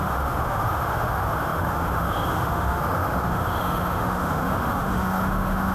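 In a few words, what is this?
bird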